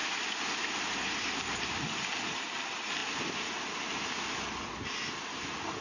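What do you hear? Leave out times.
Tipper semi-trailer dump truck running with its body raised while a load of soil slides out.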